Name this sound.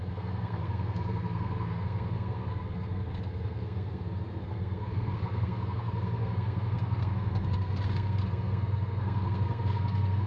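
bus engine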